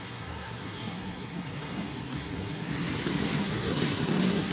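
Road traffic going by, with a motor vehicle passing close and its engine growing louder through the second half.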